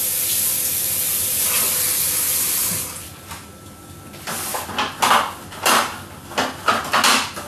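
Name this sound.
water tap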